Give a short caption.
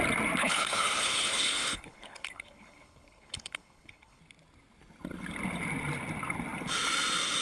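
Underwater bubble noise from a scuba diver's exhalations.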